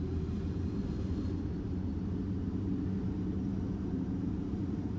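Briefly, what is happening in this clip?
Shacman F3000 dump truck's diesel engine running steadily on the road, heard from inside the cab.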